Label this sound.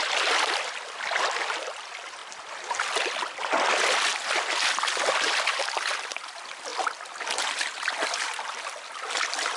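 wading footsteps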